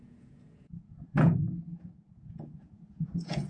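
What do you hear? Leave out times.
Table saw blade coasting down after being switched off.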